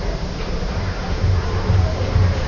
Ascolto il tuo cuore, città, I listen to your heart, city. Several chapters **SCROLL DOWN FOR ALL RECORDINGS** - Easter Monday afternoon with laughing students in the time of COVID19: Soundscape.
"Easter Monday afternoon with laughing students in the time of COVID19": Soundscape.
Chapter CLXVI of Ascolto il tuo cuore, città. I listen to your heart, city
Monday, April 5th, 2021. Fixed position on an internal terrace at San Salvario district Turin, One year and twenty-six days after emergency disposition due to the epidemic of COVID19.
Start at 3:58 p.m. end at 4:23 p.m. duration of recording 25’00”
Piemonte, Italia